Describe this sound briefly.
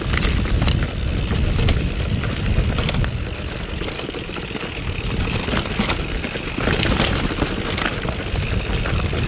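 Mountain bike riding downhill on a rough dirt trail: a low rumble of tyres on the ground that rises and falls, with scattered clicks and rattles from the bike over stones and roots.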